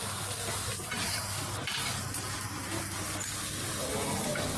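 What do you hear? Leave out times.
Cheesy corn sizzling on a hot griddle as it is stirred, with sharp clicks and scrapes at irregular moments over a steady hiss.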